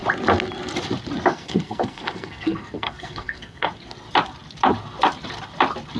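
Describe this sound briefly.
Gill net being hauled by hand into a wooden fishing boat.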